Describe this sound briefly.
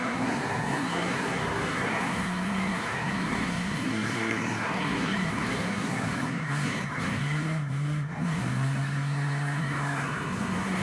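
Third-generation Chevrolet Camaro doing a burnout: the engine revs up and down over and over while the rear tyres spin and squeal on concrete.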